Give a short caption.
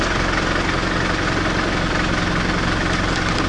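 Car engine running and road noise heard from inside the cabin, a steady, even hum.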